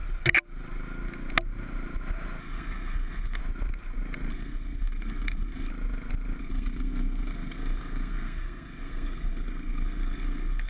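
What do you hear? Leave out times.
Enduro motorcycle engine running as the bike rides a rough trail, its note swelling and easing with the throttle. Sharp knocks and clatter come from the bike over the bumps.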